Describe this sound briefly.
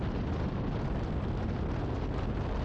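Bass boat running at speed: a loud, steady rush of wind on the microphone mixed with outboard engine noise.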